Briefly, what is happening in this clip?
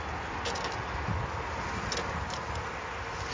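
Pork chops sizzling on a hot grill with a steady hiss, while metal tongs click against the grate and the meat several times as the chops are moved and turned.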